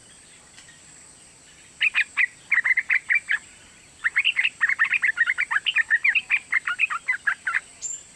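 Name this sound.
bulbul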